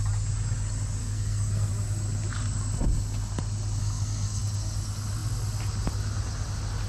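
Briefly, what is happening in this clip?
Steady low hum, typical of a running engine.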